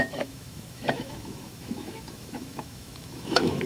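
Starter mechanism of an old Sears push mower being turned by hand, its pulley and toothed starter gear giving a few irregular clicks about a second apart, the loudest near the end.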